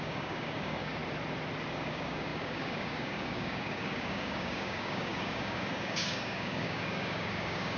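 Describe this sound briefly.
Semi truck's diesel engine running with road noise as the truck rolls slowly across a lot, heard from a camera mounted outside the cab; steady throughout.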